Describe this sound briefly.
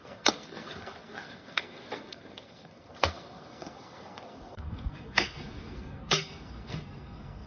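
Stunt scooter tricks: about six sharp clacks as the scooter's deck and wheels land on concrete and hit a metal rail.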